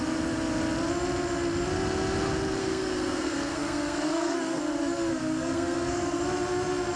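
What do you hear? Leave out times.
Brushless motors of a QAV250 racing quadcopter, heard through its onboard camera.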